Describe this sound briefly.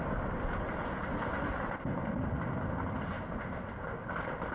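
Distant gunfire in a city at night: scattered sharp cracks at irregular intervals over a continuous low rumble.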